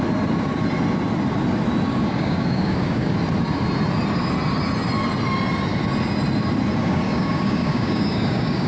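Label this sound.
ambient drone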